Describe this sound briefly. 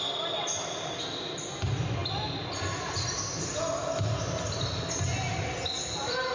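Live basketball play on a hardwood court in a large, echoing hall.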